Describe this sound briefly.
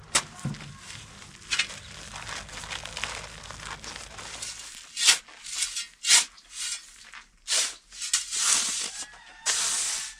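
A steel shovel scraping and scooping through a dry sand and cement mix.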